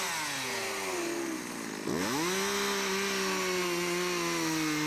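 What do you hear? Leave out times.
A small petrol engine running, its pitch rising and falling again and again as the throttle is worked.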